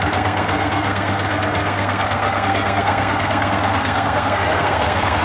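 Baby Lock Primo coverstitch machine running at a steady speed, sewing a standard cover stitch with its thread wipers locked out of action. A constant motor hum carries rapid, even needle strokes.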